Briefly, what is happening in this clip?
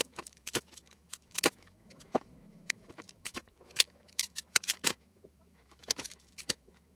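Automatic wire stripper and ratcheting crimp tool at work, stripping wire ends and crimping insulated spade terminals onto them: a run of sharp, irregular clicks and snaps.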